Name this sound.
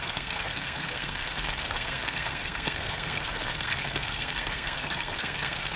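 pouring water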